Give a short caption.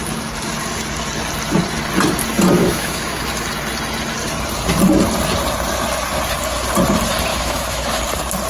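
Wet potato and carrot cubes dropped from a bowl into a stainless steel pot, a few at a time: a series of about seven soft plops and knocks over a faint steady hiss.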